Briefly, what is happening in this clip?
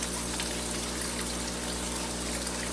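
Turtle-tank water filter running: a steady trickle and pour of water with a low, even hum underneath.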